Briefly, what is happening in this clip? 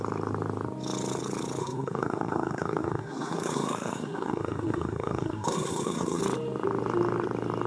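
Domestic cat purring steadily into a small microphone close to its face.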